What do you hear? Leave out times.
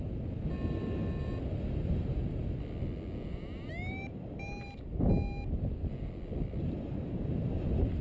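Wind rushing over the microphone during paraglider flight, with a variometer beeping.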